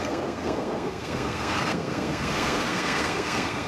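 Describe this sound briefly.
Wind buffeting the microphone: a steady rushing noise.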